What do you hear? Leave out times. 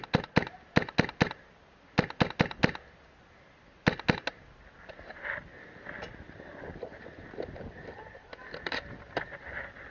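Paintball markers firing in rapid strings of sharp pops.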